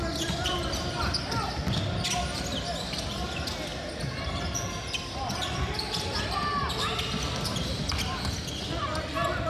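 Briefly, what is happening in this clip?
Basketball bouncing on a hardwood court during a game, with players' and spectators' voices calling and chattering in a large gym hall.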